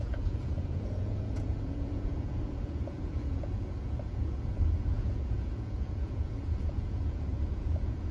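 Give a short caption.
Steady low rumble of a car's engine and tyres on the road, heard from inside the cabin while driving.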